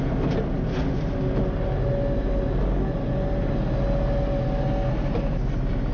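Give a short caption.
ASV compact track loader's diesel engine running steadily under load, with a steady hydraulic whine as the bucket lifts. A few brief crashes of rock come as the bucket loads into a steel dump truck bed.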